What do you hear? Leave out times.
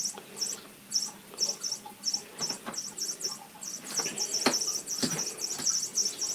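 A light-up squeaky cat toy, dangling from a door handle, giving rapid high-pitched squeaks in repeated bursts as a cat bats at it. A few light knocks come as the cat paws at the toy and the door.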